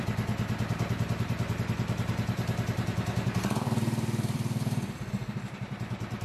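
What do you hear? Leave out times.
Predator 212cc Ghost kart racing engine being started: two short bursts.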